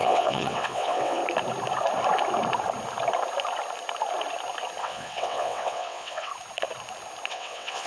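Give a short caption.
Underwater sound picked up by a camera held below the surface while snorkelling: a muffled, steady rush of moving water with irregular swells and scattered sharp clicks.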